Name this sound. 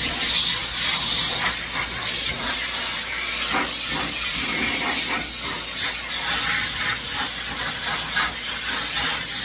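blow dryer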